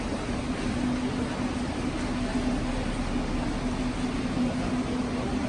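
Metro train standing at the platform with its doors open, its onboard equipment giving a steady hum with a held low tone.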